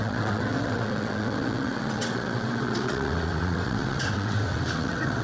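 Steady, loud room din with a few sharp clinks about a second or two apart, like glassware being handled behind a bar.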